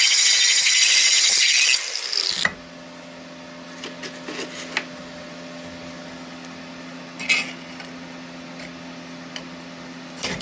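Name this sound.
welding arc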